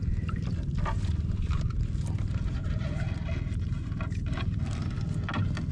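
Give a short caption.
Gill net being hauled by hand over the side of a wooden outrigger boat: scattered rustles, drips and small knocks of the wet net against the hull, with a few sharper ticks, over a steady low rumble.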